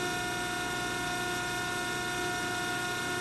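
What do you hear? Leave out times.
Scotchman 50514-EC hydraulic ironworker running with a steady hum from its pump motor.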